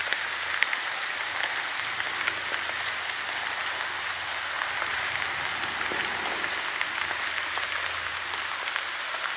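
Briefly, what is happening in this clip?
Steady rain falling on grass and leaves: an even hiss with scattered sharp ticks of single drops.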